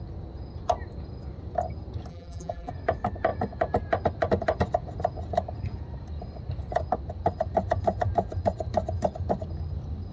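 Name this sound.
ratchet wrench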